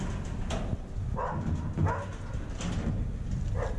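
A dog barking about five times in short separate barks, over a steady low rumble.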